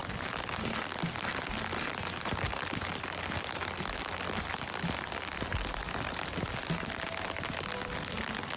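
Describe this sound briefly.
Light drizzle falling: a steady hiss dotted with many small ticks of drops.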